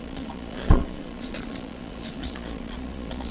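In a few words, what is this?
computer mouse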